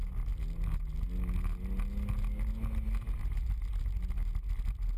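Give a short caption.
Off-road 4x4's engine running hard over a heavy low rumble, its revs climbing and dropping back several times as the driver gets on and off the throttle.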